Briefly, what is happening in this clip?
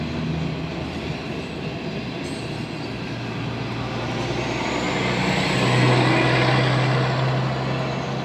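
Freight cars of a Kansas City Southern manifest train rolling steadily past. Over this, a tractor-trailer drives by close at hand.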